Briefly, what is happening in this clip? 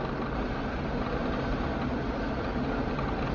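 SEPTA PCC streetcar running along street track, a steady rumble with a low hum heard from inside the car.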